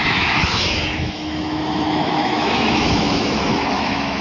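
Road traffic going past on a highway: a car and a bus drive by close, a steady rush of tyre and engine noise that swells about half a second in and again around three seconds.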